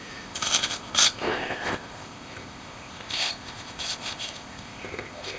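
A small metal hand tool scraping the stone slab around a freshly glued steel spigot in a handful of short, scratchy strokes, clearing excess resin.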